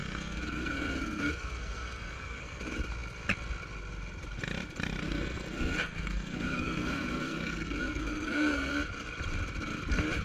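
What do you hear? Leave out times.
Honda CR250R two-stroke single-cylinder dirt bike engine revving up and down over and over as the throttle is worked through the trail. A few sharp knocks come through.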